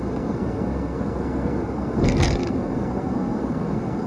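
Steady road and engine noise heard inside a moving car's cabin, with one brief loud knock or clatter about two seconds in.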